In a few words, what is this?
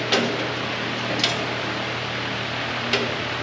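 metal parts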